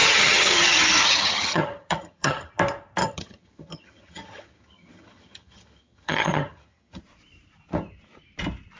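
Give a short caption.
An angle grinder cuts into the steel tooth shank of an excavator bucket, the spot where worn and missing teeth are being replaced.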